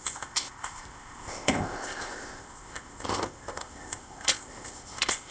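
A handful of sharp clicks and a short scuffing rattle as a telescopic selfie stick is extended and its head adjusted by hand.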